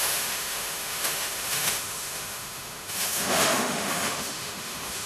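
Hand-held Nico Bengal flare catching light a fraction of half a second in, then burning with a steady hiss as it throws sparks. The hiss swells briefly about three and a half seconds in.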